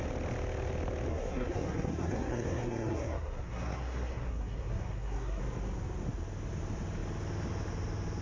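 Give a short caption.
Mokai motorized kayak's engine running under way through a prototype ES-kape 2.0 muffler.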